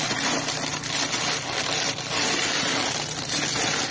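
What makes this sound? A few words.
plastic bag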